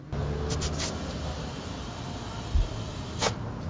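A car engine running at idle, a steady low rumble, with a few light clicks about a second in and a sharp click near the end.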